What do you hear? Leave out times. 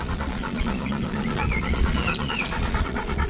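Rottweiler panting in quick, even breaths.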